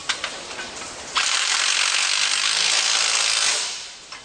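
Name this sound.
power ratchet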